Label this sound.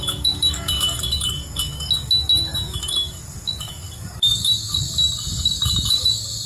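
wind chime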